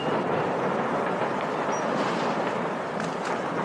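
Steady distant rumbling noise with a few faint pops, getting a little louder about half a second in.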